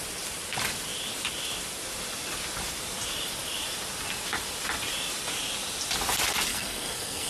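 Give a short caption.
Scattered light clicks and knocks over a steady high hiss.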